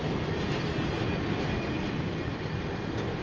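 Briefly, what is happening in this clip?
A freight train's covered sliding-wall bogie wagons rolling past, with a steady rumble of steel wheels on the rails.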